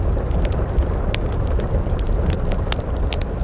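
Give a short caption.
Log fire burning in a fireplace.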